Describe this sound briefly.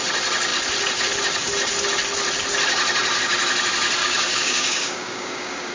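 A wood lathe comes up to speed with a rising whine, with dust collection running.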